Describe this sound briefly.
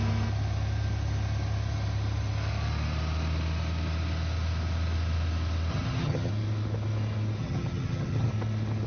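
Cummins QSB 6.7 six-cylinder turbodiesel (550 hp) running hard in a 9 m speedboat, a loud steady drone with a faint high whine. It comes in several spliced clips, and the tone changes suddenly at each cut.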